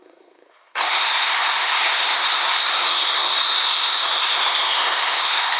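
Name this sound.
jigsaw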